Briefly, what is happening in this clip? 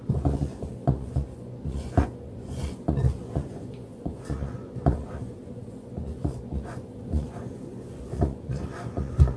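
Bread dough being mixed and kneaded by hand in a ceramic bowl.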